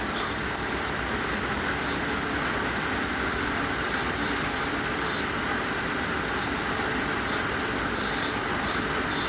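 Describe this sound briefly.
Steady running noise of a Class 186 (Bombardier TRAXX) electric locomotive under way on the rails.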